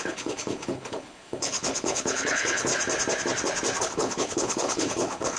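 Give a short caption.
A paper Rubbelstar lottery scratch card having its scratch-off coating scraped away with a flat scraper: faint, rapid back-and-forth scratching strokes.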